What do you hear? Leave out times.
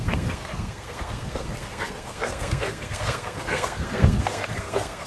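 A dog panting close by, with low thuds now and then.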